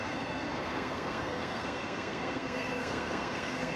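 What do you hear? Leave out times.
Freight train cars rolling past: a steady rumble of wheels on rail, with a faint high, steady wheel squeal over it.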